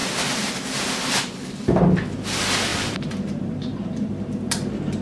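A thin plastic bag crinkling for about two seconds as fresh ginger root is pulled out of it, with another short rustle a moment later. After that come quieter scrapes and a few light taps of ginger being peeled with a blade on a wooden cutting board.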